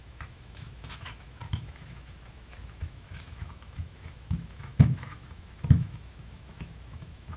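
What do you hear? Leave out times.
Hands pressing and rubbing clear grip tape down onto a skateboard deck.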